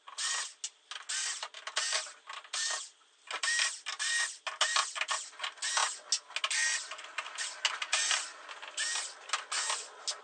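Small cordless power screwdriver running in many short bursts as it backs screws out of a flat-screen TV's plastic back cover; several bursts open with a brief rising whine as the motor spins up.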